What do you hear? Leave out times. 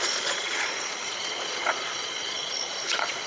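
Night insects chirping steadily and faintly.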